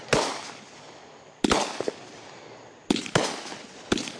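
Fireworks going off: about six sharp bangs at irregular intervals, some in quick pairs, each trailing off briefly.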